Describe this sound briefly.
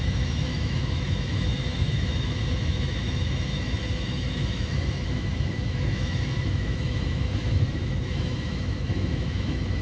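Caltrain passenger car running on the rails, heard from inside the carriage as a steady low rumble.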